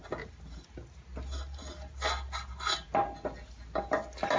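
A spatula scraping thick sourdough starter out of a metal bowl into a stand mixer's steel bowl, with irregular scrapes and clinks of the bowls and spatula knocking together, a few sharper knocks in the second half.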